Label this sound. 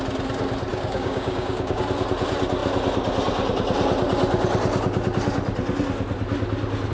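tractor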